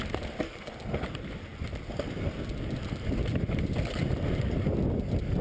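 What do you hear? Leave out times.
Mountain bike riding down a dirt singletrack: wind buffeting the camera's microphone over the rumble of the tyres, with scattered sharp knocks and rattles from the bike over bumps and roots.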